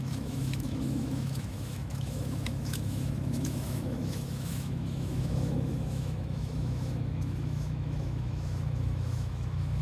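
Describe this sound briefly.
Steady low engine drone with faint scattered clicks.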